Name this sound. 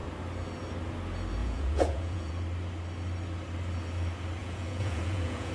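dump truck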